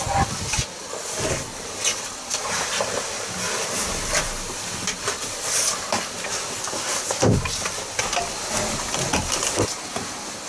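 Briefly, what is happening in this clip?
Handling noise of a camera in a hunting blind: scattered small clicks and knocks.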